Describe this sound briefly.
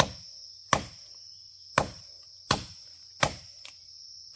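Steady high chorus of forest insects, with faint scattered ticks and rustles.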